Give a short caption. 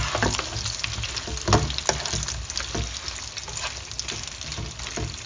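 Sweet pumpkin chunks and prawns sizzling in oil and sauce in a non-stick frying pan.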